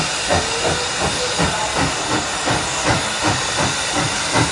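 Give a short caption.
Tweetsie Railroad No. 12, a 4-6-0 steam locomotive, working a passenger train at speed.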